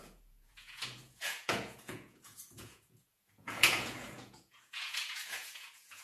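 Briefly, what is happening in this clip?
Plastic nozzles, metal extension tubes and the ribbed suction hose of a Parkside wet and dry vacuum being handled and clipped into the storage holders on the vacuum's body: irregular knocks, clacks and rustles, with a few louder clacks among them. The vacuum itself is not running.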